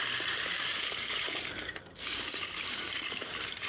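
Clear ice cubes being dumped out in a rush, a dense clatter of many small clinks in two pours with a short break about two seconds in.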